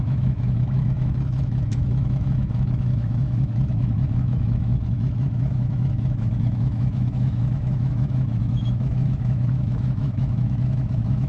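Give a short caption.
Engine of a 20-foot Wellcraft center-console boat running steadily at an even pitch. Two brief hissing rushes come late on.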